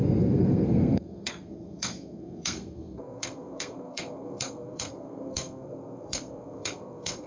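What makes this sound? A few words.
gas forge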